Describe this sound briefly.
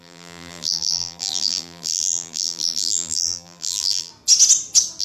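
Konin, a small songbird kept by Indonesian bird-keepers, singing in loud bursts of rapid, high-pitched chirps and trills.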